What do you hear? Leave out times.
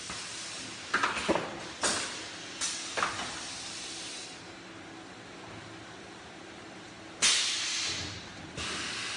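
Paper-gluing machine in a paper mill at work.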